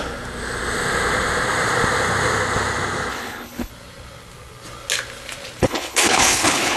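A nebulizer mask hisses steadily for about four seconds, then stops abruptly. A sharp click follows, then a louder burst of rustling and knocks as the mask and its tubing are yanked off and flung away.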